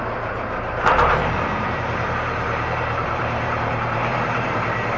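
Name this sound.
tractor engine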